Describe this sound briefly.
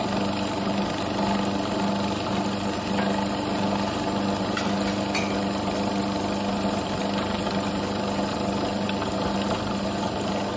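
Food processor motor running steadily, its blade churning roasted sesame seeds and jaggery into a sticky paste.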